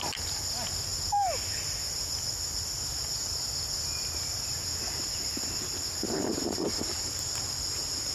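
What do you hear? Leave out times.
Steady high-pitched drone of insects such as crickets or cicadas in forest.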